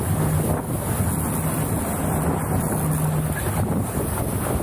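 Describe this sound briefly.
Strong wind buffeting the microphone on a sailboat under way: a loud, steady rush.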